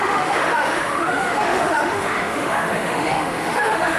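Indistinct chatter of several people talking at once, with overlapping voices throughout.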